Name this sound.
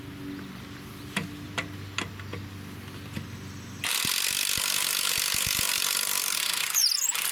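impact wrench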